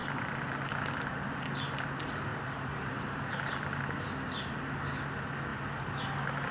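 Outdoor ambience: small birds give several short, falling, high chirps over a steady low background rumble and hum, with a quick run of sharp clicks about a second in.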